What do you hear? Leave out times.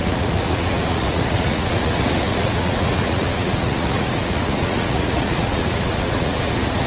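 Steady rushing of wind and water from a small motorboat under way, with a low, even engine hum underneath.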